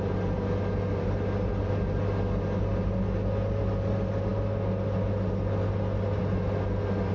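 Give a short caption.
Daimler Ferret Scout Car's Rolls-Royce B60 straight-six petrol engine running steadily under load as the armoured car drives along.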